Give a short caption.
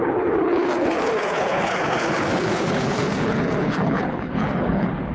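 Mitsubishi F-2 fighter's single F110 turbofan jet engine, loud and continuous as the jet manoeuvres overhead in a display.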